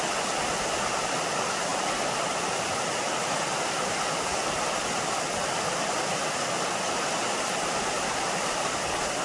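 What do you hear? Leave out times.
Mountain stream running strong: a steady, even rush of flowing water.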